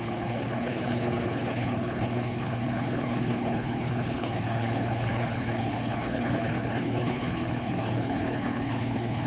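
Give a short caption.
Mercedes-Benz Unimog truck's engine running steadily while driving across a wet meadow, heard from inside the cab as a constant drone with a slight waver in pitch.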